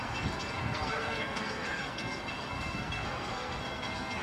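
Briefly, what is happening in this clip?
A freight train's diesel locomotives approaching from a distance: a steady rumble and rush.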